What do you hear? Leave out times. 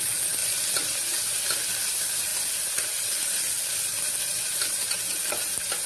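Sliced onions sizzling as they fry in hot oil in an aluminium pressure cooker, stirred with a steel spatula that clicks and scrapes against the pan now and then.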